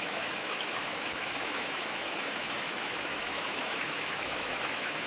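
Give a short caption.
Small waterfall spilling off a rock face and splashing onto rocks and shallow water below, a steady, even hiss of falling water.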